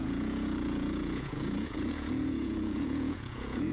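Enduro dirt bike engine running under throttle. Its note holds steady at first, then drops and climbs again several times as the throttle is closed and reopened.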